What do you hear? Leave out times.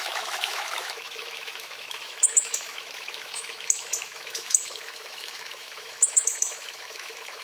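Northern cardinal chip calls.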